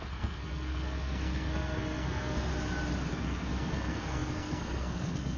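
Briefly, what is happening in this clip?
A diesel train passing.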